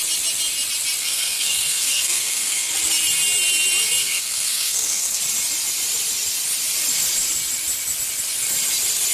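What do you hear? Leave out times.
Electric angle grinder running with a polishing pad pressed against the edge of a granite slab, a high-pitched grinding hiss and whine from pad on stone.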